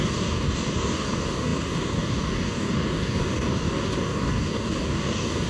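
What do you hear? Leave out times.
Gas canister stove: a few sharp clicks.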